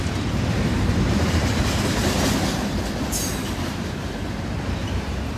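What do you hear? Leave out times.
Double-stack intermodal freight train's loaded well cars rolling steadily past close by: a continuous rumble of steel wheels on rail, with a few sharp clicks and clanks from the cars.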